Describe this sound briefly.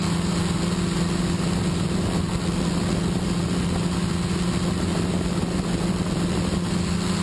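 Quadcopter's electric motors and propellers whirring loudly, heard from the camera mounted on the drone itself.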